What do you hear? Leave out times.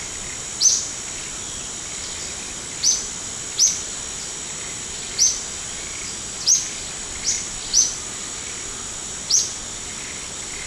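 Forest ambience: a steady, high-pitched insect drone.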